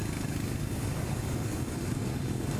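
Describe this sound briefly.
Motorcycle and scooter engines idling with a steady low rumble.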